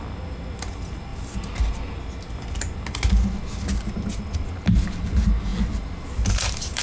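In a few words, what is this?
card pack wrapper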